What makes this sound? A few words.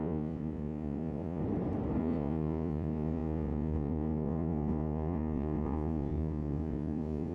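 jet aircraft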